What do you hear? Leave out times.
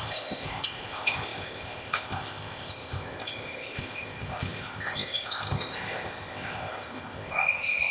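Volleyballs being hit and bouncing on a hardwood sports-hall floor during a warm-up, a steady run of sharp slaps and thuds echoing in the large hall, with voices around.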